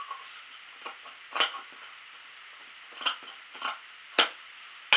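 Scissors snipping through stretchy knit fabric: about seven short separate cuts at irregular intervals, the loudest a little past the middle and near the end.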